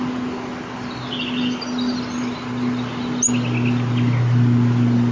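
Rufous fantail's high, thin chirping calls: a short run about half a second in, then one sharp, loud chip near the middle followed by a few more chirps. Underneath is a steady low hum that grows louder in the second half.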